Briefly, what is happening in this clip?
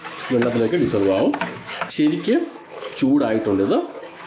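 A spoon stirring a thick homemade fabric starch in an enamel pot, with a few sharp clinks against the pot.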